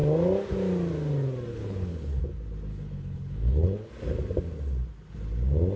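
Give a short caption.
Hyundai Genesis Coupe with an Ark Performance Grip aftermarket exhaust being free-revved while standing still: the engine note climbs and falls in a string of short blips.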